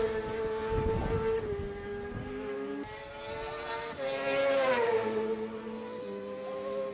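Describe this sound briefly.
Racing motorcycle engines at high revs, the pitch climbing as they accelerate and dropping as each bike passes.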